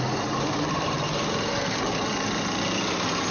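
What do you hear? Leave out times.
Leclerc main battle tank driving past slowly, its engine and tracks making a loud, steady running noise.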